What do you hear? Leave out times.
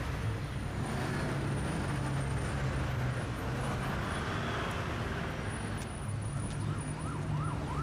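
Street traffic noise, a steady low rumble of passing vehicles.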